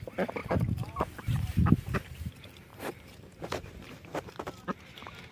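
Domestic ducks feeding at close range: short, low quacking calls mixed with quick clicking pecks, busiest in the first two seconds and then scattered and sparser.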